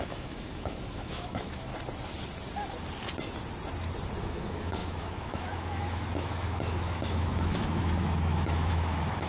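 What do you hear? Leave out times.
A stick knocking a small plastic ball on grass.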